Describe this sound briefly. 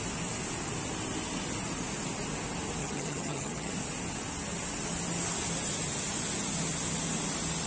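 High-pressure water jet from a car-wash hose spraying onto the metal body of a jeep.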